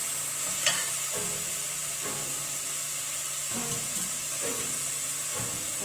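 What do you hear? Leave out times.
Chopped vegetables sizzling in a stainless steel pot while a wooden spatula stirs them.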